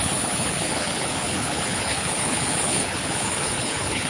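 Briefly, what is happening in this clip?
Steady outdoor background noise, an even hiss.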